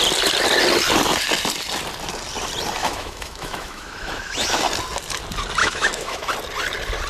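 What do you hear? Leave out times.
ZD Racing MT16, a 1/16-scale 3S brushless RC monster truck, driving hard over rough rocky ground: the motor whines, rising and falling with the throttle, over tyre scrabble on stones, with scattered sharp knocks.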